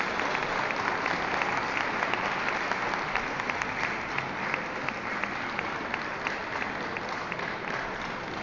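Audience clapping steadily, a dense patter of many hands that slowly thins and fades toward the end.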